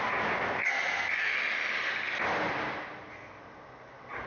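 Sharp metal knocks and clanks with a ringing echo. One about a second in hangs on for over a second, a softer knock follows about two and a half seconds in, and another comes near the end.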